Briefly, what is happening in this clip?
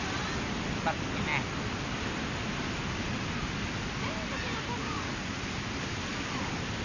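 Steady rushing noise of ocean surf at the beach, with indistinct voices talking in the background.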